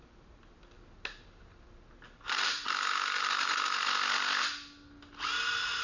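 Handheld power tool running in two bursts, one of about two seconds and a shorter one of under a second, as bolts are backed out of the engine during teardown.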